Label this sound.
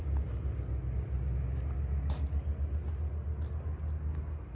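rumble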